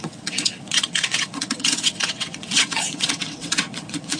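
Plastic highlighters and pens clicking and rattling against a small plastic drawer organizer as they are sorted by hand: a quick, irregular run of light clicks and taps.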